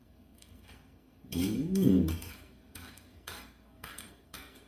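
Metal spoon clinking and scraping against a bowl of chicken soup, several short light clinks. About one and a half seconds in, a brief hummed voice sound is the loudest thing.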